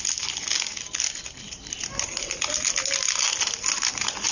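Foil wrapper of a Yu-Gi-Oh booster pack crinkling and tearing as it is opened by hand. It is a dense run of sharp crackles that eases off briefly about halfway through and then picks up again.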